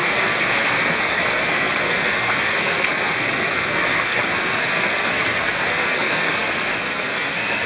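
Mountain stream splashing down a series of small falls over boulders, a steady rush of water.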